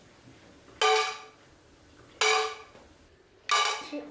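Small objects dropped one at a time into a tin can: three clinks about 1.3 seconds apart, each ringing briefly and fading, with a softer tap after the third. The drops are made to be counted by ear.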